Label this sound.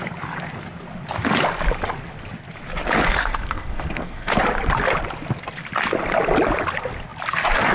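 footsteps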